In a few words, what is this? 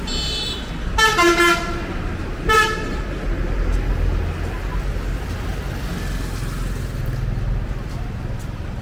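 vehicle horn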